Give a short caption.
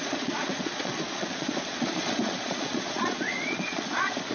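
Pair of horses pulling a marathon carriage through a water obstacle: hooves thudding on wet ground and splashing into the water, over a steady rush of noise.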